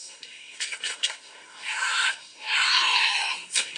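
A toddler crying while his hair is cut: two long, high wails in the second half, each rising and then falling in pitch, with a few short sharp sounds about a second in.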